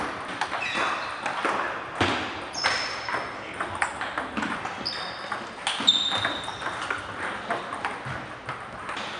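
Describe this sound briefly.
Table tennis balls clicking irregularly off paddles and tables, with rallies overlapping from several tables in a large hall.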